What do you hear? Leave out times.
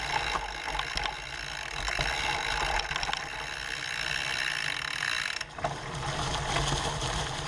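Mountain bike riding over a dirt trail covered in dry leaves, heard from a camera mounted on the frame: tyre noise on leaves and dirt with the bike rattling and clicking over the bumps. The noise changes abruptly a few times.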